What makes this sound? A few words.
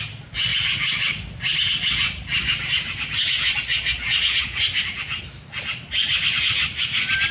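bird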